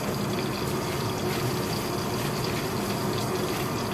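Bell pepper pieces sizzling and steaming in butter in a covered stainless steel pan: a steady, even hiss with a low hum underneath.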